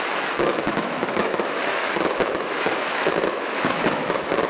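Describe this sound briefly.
Aerial fireworks display: a dense, unbroken run of pops and bangs from shells and crackling stars bursting overhead, loud throughout.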